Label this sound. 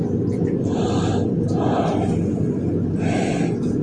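breathing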